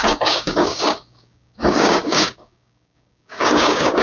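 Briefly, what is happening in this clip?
A large sheet of paper rustling and crinkling as it is handled and bent by hand, in four short bursts with brief silences between.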